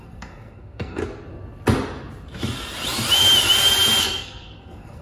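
Cordless drill with a 10 mm socket unscrewing a bolt that holds the frunk shell down, running for about a second and a half with a high whine. Before it come a few light clicks and one sharp knock, the loudest sound.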